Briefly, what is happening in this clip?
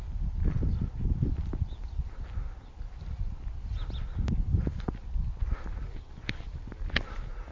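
Gusty rumble of wind and handling on a phone microphone outdoors.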